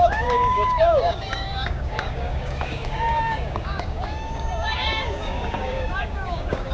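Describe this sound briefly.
Young players' high-pitched voices calling and cheering across a softball field.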